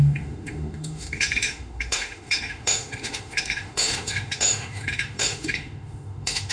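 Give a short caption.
Steel pipe-flaring tool being handled and unscrewed on a copper refrigeration tube: a string of sharp metallic clicks and clinks, some in quick runs, from the clamp bar and screw yoke.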